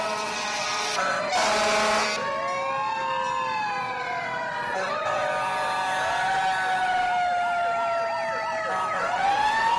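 Several fire truck sirens sounding together: slow wails rising and falling and long tones sliding down in pitch, with a fast up-and-down yelp joining about halfway through. A short, loud blast cuts in about one and a half seconds in.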